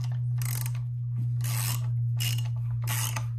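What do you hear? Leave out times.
Hand ratchet clicking in a run of back-and-forth strokes as it works a small nut on the engine's timing belt cover, over a steady low hum.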